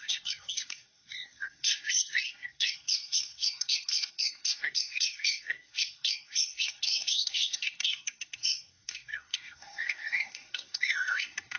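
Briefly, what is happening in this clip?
Young drongo singing.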